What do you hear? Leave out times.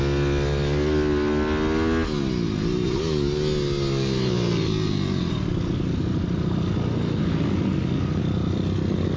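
YCF SM 190 Daytona pit bike's single-cylinder four-stroke engine revving hard, its pitch climbing and falling back again and again as the bike accelerates out of corners and slows into them, heard from on the bike.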